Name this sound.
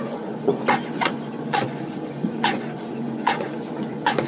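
clicks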